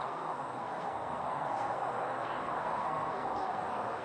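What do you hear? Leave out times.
Steady outdoor background noise, with faint, scattered bird chirps.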